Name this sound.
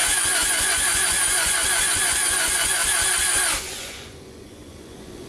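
rotary engine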